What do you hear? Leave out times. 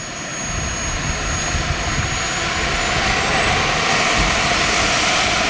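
Radio-controlled model jet's engine running as it taxis.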